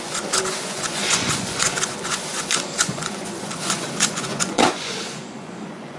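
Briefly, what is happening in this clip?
A 3x3 speedcube's plastic layers clicking and clacking as it is turned fast, largely one-handed, in a near-continuous stream of small clicks with a few louder, sharper knocks.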